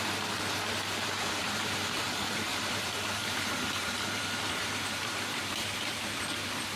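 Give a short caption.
Model railway locomotives running along the track: a steady whirr and rumble of motors and wheels, with a few sharp clicks of wheels over rail joints and pointwork.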